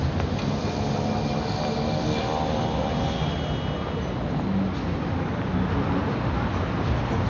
Neukölln, Berlin, Deutschland - Berlin. Hermannplatz
Standort: Nördliches Ende des Hermannplatzes (Sonnenallee). Blick Richtung Nordwest.
Kurzbeschreibung: Passantengespräche, dichter Verkehr, Musik aus Autoradios, Trillerpfeife eines politischen Aktivisten auf dem Fahrrad.
Field Recording für die Publikation von Gerhard Paul, Ralph Schock (Hg.) (2013): Sound des Jahrhunderts. Geräusche, Töne, Stimmen - 1889 bis heute (Buch, DVD). Bonn: Bundeszentrale für politische Bildung. ISBN: 978-3-8389-7096-7
Berlin, Germany, 27 April 2012